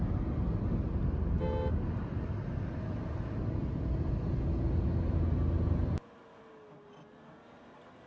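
Loud, low road and wind noise from a moving vehicle, with a short horn toot about one and a half seconds in. Past the middle the noise cuts off abruptly to a much quieter hum with a faint wavering tone.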